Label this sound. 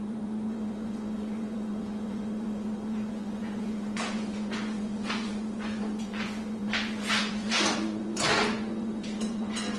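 microwave oven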